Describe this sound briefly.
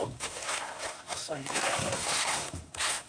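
Wooden hand float scraping and rubbing over wet concrete in a long series of uneven back-and-forth strokes, smoothing it level around a drainage chamber.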